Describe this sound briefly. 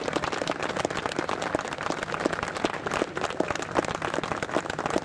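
Audience applauding.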